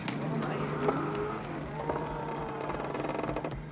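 A boat's engine running with a steady low hum, with faint voices over it.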